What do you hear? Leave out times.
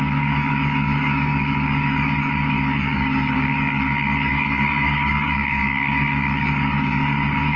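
A tricopter's three electric motors and propellers running steadily in flight, heard from the onboard camera: a constant low hum under a high whine that wavers slightly in pitch.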